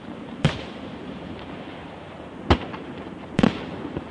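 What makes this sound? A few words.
fireworks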